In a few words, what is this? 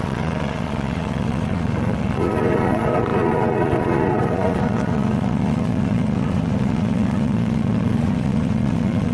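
train horn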